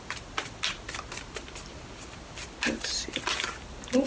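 Tarot cards being shuffled by hand: a few sharp card snaps and slaps over a soft rustle, the sharpest near one second and about three seconds in.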